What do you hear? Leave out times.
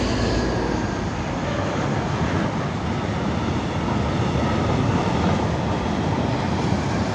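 Freight train running through the station without stopping.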